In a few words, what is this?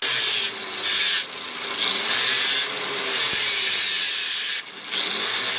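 angle grinder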